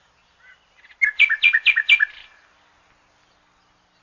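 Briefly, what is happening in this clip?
A bird chirping in two quick runs of repeated high notes.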